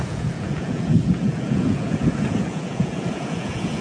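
Sea surf washing against a rocky shore, with an uneven low rumble of wind buffeting the microphone.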